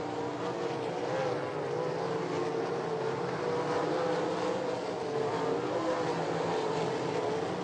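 Race car engines running at speed around the track, a steady loud tone whose pitch wavers slightly up and down.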